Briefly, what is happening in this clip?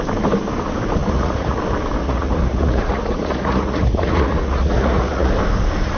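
Mountain bike riding over a rough dirt trail: wind rumbling on the microphone over tyre noise and a steady rattle of clicks from the bike.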